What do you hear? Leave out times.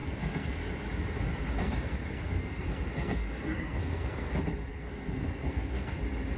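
Kotoden 1200-series electric train running along the line, heard from inside the front cab: a steady rumble of wheels on rail, with a clack over a rail joint now and then.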